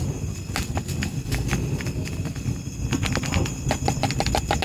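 Metal spoon clinking against a stainless steel mug while coffee is stirred. One sharp clink comes just under a second in, then a quick run of light, ringing clinks over the last two seconds.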